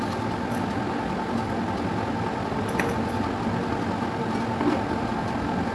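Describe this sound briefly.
Steady mechanical hum of a motor or fan running, with a few faint clicks from peeling and cutting an apple.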